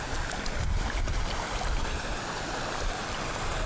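Stream water running, with an uneven low rumble of wind on the microphone that swells about a second in.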